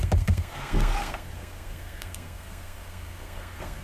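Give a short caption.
Computer keyboard keys typed in two quick runs as a password is entered.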